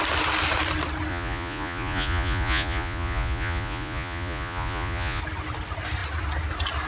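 Aerosol spray paint cans hissing in bursts: one longer spray of about a second, then several short puffs.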